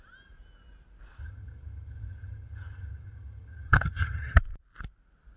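Steel carabiners on a ropes-course safety lanyard clack against each other and the steel cable in a quick run of sharp metallic clanks about three and a half seconds in, over a steady faint high drone.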